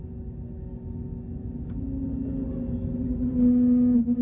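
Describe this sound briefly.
Airliner cabin noise while taxiing: a steady low rumble and hum.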